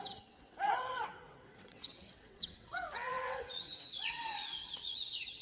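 Birds chirping: a few short calls early, then many high, quickly repeated chirps from about two and a half seconds in. A single sharp crack comes near the end.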